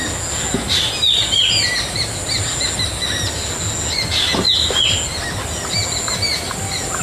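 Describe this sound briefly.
Small birds chirping, short high calls scattered through, over a quiet outdoor background.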